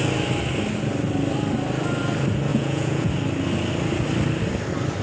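Motorcycle engine running steadily at low speed in street traffic, heard from the back of the moving bike, with wind and road noise.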